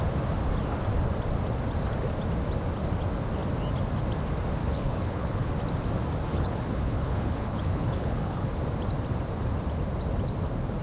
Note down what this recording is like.
river Oder, near Czelin (Poland), light waves and wind in trees, (Sony PCM D50, DPA4060)